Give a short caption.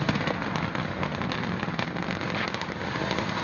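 Rally cars, Mitsubishi Lancer Evolutions among them, driven hard on tarmac: engines revving up and dropping back over and over through gear changes and braking.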